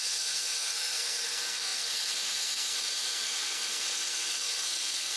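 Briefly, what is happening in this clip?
Homemade 2x72 belt grinder running with steel pressed against its abrasive belt: a steady hissing grind over the hum of the motor and belt.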